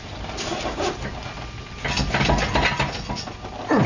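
A metal wrench clinking and scraping on a rusted exhaust flange nut, which is too tight to turn. Scattered taps come first, then a denser run of clinks in the middle. Near the end there is one loud, short sound that slides steeply down in pitch.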